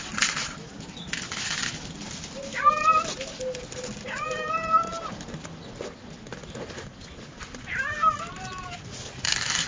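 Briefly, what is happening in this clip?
Stray cats meowing.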